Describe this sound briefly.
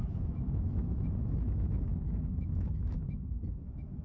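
Steady engine and road rumble inside the cabin of a 2010 Suzuki Splash with its 1.2-litre four-cylinder engine, on the move, with a faint regular ticking.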